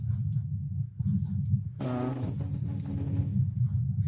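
Steady low rumble of background noise, with a brief hesitant 'uh' from a voice about halfway through.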